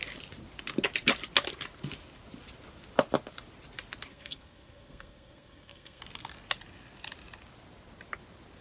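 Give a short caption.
Scattered clicks, taps and soft crinkles from gloved hands handling plastic squeeze bottles of acrylic paint.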